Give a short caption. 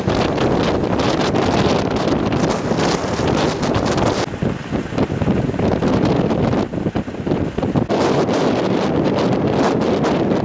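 Wind buffeting the microphone, a rough, fluctuating rumble that eases briefly a couple of times.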